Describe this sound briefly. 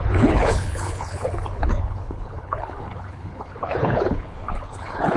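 Legs wading through shallow creek water.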